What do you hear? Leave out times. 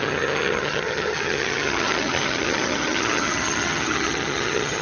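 Mitsubishi (Bombardier) CRJ-900 regional jet on landing approach flying low past, its two rear-mounted General Electric CF34 turbofans running. A steady, loud jet noise, with a tone that slowly falls in pitch as it goes by.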